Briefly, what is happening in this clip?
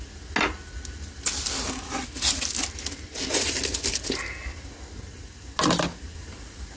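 Food being prepared by hand: a knife and utensils clicking and knocking against a plastic plate and wooden worktop as bread rolls are buttered and filled, with about half a dozen sharp knocks scattered through.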